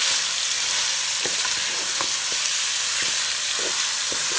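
Bone-in beef, sliced onions and cumin seeds sizzling in hot oil while being stirred, browning together in the pan. A steady hiss, with a few light knocks and scrapes of the spoon against the pan.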